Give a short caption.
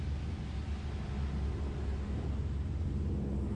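Boat motor running steadily under way, with wind buffeting the microphone and water noise.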